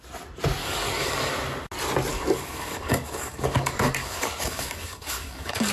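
Cardboard shipping box being handled and opened by hand: scraping and light taps as the flap is pulled open, and crinkling plastic as the bagged part is slid out. The sound is faint and irregular, with scattered sharp ticks.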